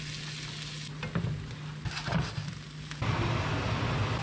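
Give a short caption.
Diced onions sizzling in butter in a nonstick frying pan while a plastic spatula stirs them, knocking against the pan a couple of times.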